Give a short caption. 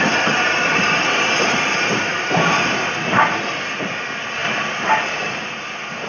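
Ex-North London Railway 0-6-0 tank engine No. 58850 moving slowly at close range with steam hissing.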